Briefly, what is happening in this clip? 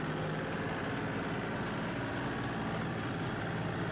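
Kubota compact tractor's diesel engine running steadily while pulling a rear rotary tiller through the field. The engine note shifts abruptly at a few points.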